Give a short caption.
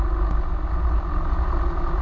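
Cessna 172's piston engine and propeller running steadily while the plane moves on the ground.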